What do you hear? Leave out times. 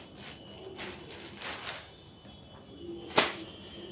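Clear plastic bag crinkling and rustling in irregular crackles as it is handled and filled with tomatoes.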